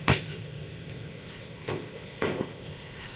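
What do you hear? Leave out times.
Kwetiau noodles being stir-fried in a frying pan with a faint sizzle, as a spatula stirs them and scrapes and knocks against the pan several times.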